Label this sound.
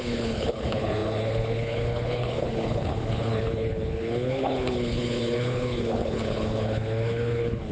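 pit bike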